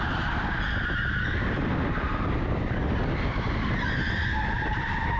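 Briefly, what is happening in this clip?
Onboard sound of an electric go-kart lapping an indoor track at speed: a steady rush of motor and rolling noise.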